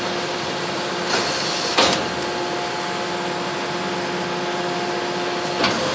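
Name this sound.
garbage truck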